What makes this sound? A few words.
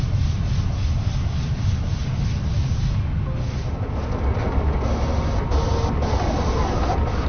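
plotter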